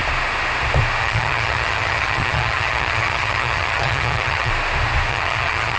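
Steady microphone hiss and low room rumble, with a few faint clicks.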